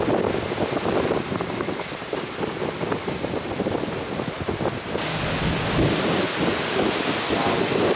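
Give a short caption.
Hurricane-force wind gusting and buffeting the microphone, with heavy rain.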